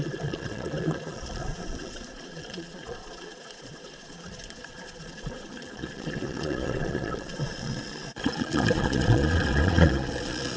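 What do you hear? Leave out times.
Underwater sound picked up by a dive camera in its housing: muffled, rumbling water noise that swells and fades in surges, over a faint steady hum.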